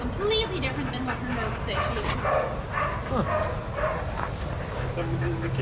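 Several dogs barking and yipping in many short bursts.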